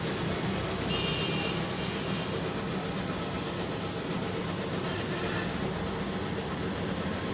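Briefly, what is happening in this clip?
Compressed-air paint spray gun hissing steadily as it sprays paint, over a steady low machine hum.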